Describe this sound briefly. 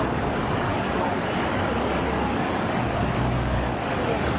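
Steady rushing noise of water running through the water-coaster slides, with a low hum beneath.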